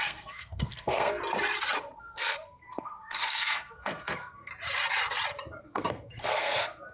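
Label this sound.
trowel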